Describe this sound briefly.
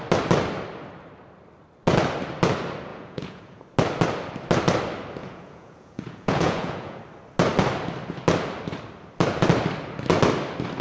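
Aerial fireworks bursting in the sky, each bang echoing.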